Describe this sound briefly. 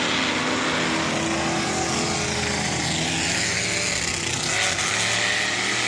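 Drag-racing cars making a full-throttle pass down the strip, their engines running hard with the pitch climbing and dropping through the gears.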